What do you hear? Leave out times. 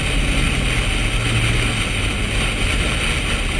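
Corvette driving at speed on a race track: steady wind and road rush over the low drone of its engine.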